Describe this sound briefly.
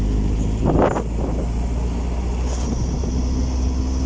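Car engine and road noise from a moving car: a steady low drone.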